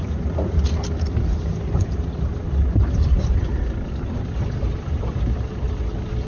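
Boat's live well pump humming faintly as the well fills, under a low wind rumble, with a few light knocks on the deck about a half, one and a half and two and a half seconds in.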